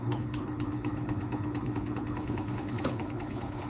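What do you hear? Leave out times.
Hotplate magnetic stirrer switched on and running.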